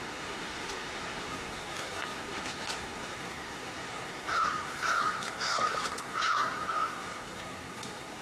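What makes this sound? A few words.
crow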